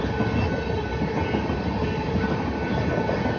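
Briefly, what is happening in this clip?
Freight train of loaded tank cars rolling past on steel rails, the wheels clattering steadily over the track, with a steady high-pitched ringing tone over the rumble.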